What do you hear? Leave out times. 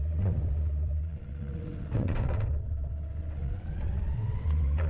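Garbage truck engine running steadily.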